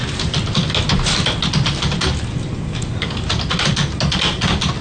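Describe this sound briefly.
Typing on a computer keyboard: a quick, uneven run of key clicks with short pauses.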